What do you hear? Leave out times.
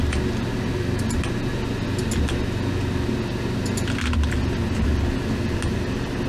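Computer keyboard keys tapped irregularly.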